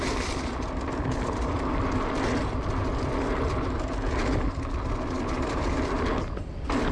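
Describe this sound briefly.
Mountain bike rolling fast down a leaf-covered dirt singletrack: a continuous rumble of knobby tyres on dirt and leaves, with frequent small knocks and rattles from the bike over bumps.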